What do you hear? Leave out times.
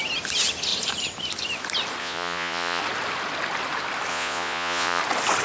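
River water flowing and lapping, with light splashes as a merganser dives and surfaces.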